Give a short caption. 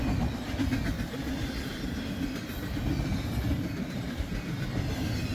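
BNSF double-stack intermodal train's well cars rolling past: a steady rumble with the clickety-clack of wheels over the rails.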